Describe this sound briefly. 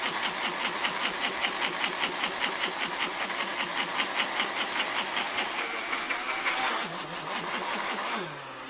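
Electric blender running, dry-grinding annatto seeds with cornmeal into colorau, with a fast, even rattle as the jar is shaken on its base to keep the dry mix from sticking.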